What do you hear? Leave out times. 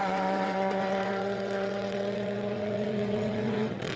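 A Subaru Impreza WRX STI and a Ford Mustang launching side by side at full throttle on a drag strip, engines running hard as they pull away.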